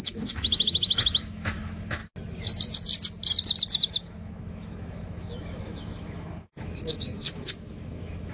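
Himalayan (grey-crowned) goldfinch singing: four bursts of rapid twittering notes separated by pauses of a second or more, the first ending in a fast, even trill.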